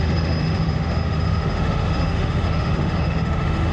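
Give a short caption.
Helicopter in flight heard from inside the cabin: the engine and rotor make a loud, steady drone.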